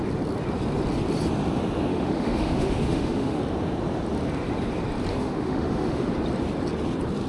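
Steady rush of wind buffeting the microphone over the wash of breaking surf, with no distinct events.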